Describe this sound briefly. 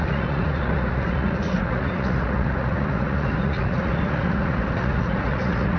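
Mercedes-Benz G500's V8 engine pulling under hard acceleration at high speed, heard from inside the cabin. A steady, loud drone mixed with heavy wind and road noise.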